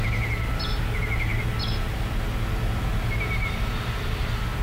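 Small birds chirping, with short trills and high single notes repeating about once a second and thinning out later. A low hum fades out about one and a half seconds in.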